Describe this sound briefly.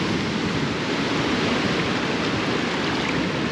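Choppy water washing and lapping around the pier pilings, with wind on the microphone.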